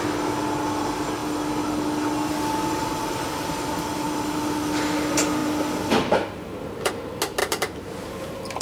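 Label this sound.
platform lift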